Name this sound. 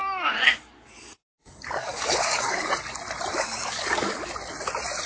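cat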